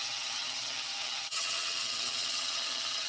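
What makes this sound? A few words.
model train accessory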